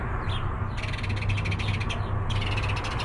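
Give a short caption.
Small birds calling with many short repeated calls around hanging bird feeders.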